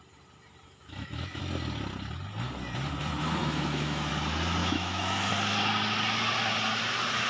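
Off-road Suzuki Jimny's engine under heavy load on a steep climb: it picks up about a second in, revs rise over the next few seconds, and it then holds at high revs.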